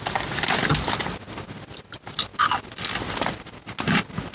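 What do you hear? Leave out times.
A person bites into wavy potato chips.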